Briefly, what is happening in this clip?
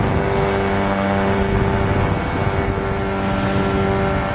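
Pterodactyl Ascender II ultralight's engine and propeller running steadily in cruise flight, heard from on board. The drone holds an even pitch, with a slow regular pulsing in its lower tones.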